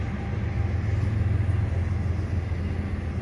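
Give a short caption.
Diesel freight train passing close by: the locomotives' low engine rumble gives way to the steady rolling noise of double-stack container cars.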